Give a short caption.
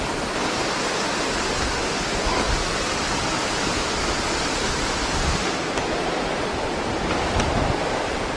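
Steady rushing of water from a stream or waterfall below a forest suspension bridge.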